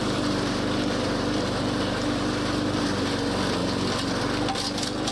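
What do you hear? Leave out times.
Walk-behind rotary lawn mower's small petrol engine running steadily while cutting grass.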